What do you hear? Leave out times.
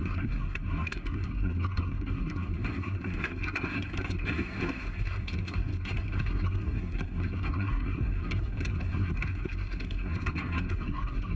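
Fiat Palio rally car's engine heard from inside the cabin, driven hard on a gravel stage with revs rising and falling through gear changes, and many short ticks of gravel striking the car.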